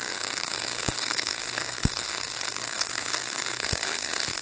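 MIG (GMAW) welding arc running a bead on steel plate: a steady sizzle with a few sharper pops. The bead is being laid with the travel speed deliberately too fast, giving a narrow, stringy, undersized bead.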